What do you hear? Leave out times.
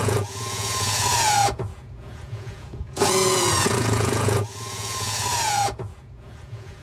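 Cordless impact driver running screws through a plastic drum into a wooden deck.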